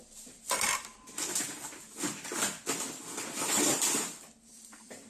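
Handling noise from the thick chenille yarn hat being moved and picked up on the table: a series of irregular rustles and soft bumps, the loudest about three and a half seconds in.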